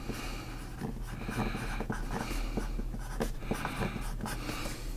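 Permanent marker writing on a cardboard box lid, a faint run of short scratchy strokes as a name is written out.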